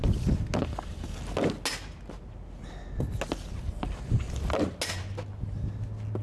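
Easton SE16 hockey stick blade striking pucks on a wet shooting pad: a string of sharp slaps and clacks as shots are taken. A steady low hum comes in about four and a half seconds in.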